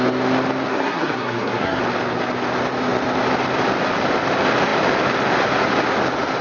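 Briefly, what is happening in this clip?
BMW motorcycle engine under way with a steady wind rush.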